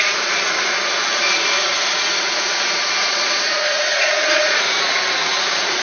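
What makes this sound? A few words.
chainsaw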